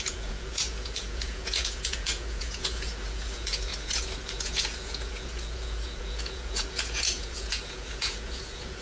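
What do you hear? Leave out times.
Hard plastic pieces of a Tamagorasu gashapon capsule toy clicking and snapping as they are handled and fitted together, in scattered sharp clicks.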